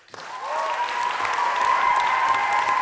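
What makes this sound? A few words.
audience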